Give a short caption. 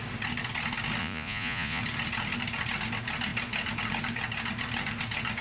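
1970 Camaro SS V8 engine running at low speed while the car is driven slowly across the floor, a steady loud exhaust note with small rises in revs.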